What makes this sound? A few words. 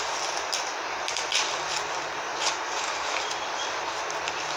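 artificial flowers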